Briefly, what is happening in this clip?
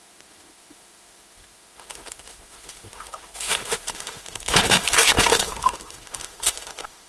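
Underwater knocking, rubbing and scraping against the camera housing as it is jostled.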